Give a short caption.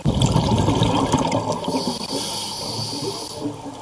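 Underwater scuba regulator breathing.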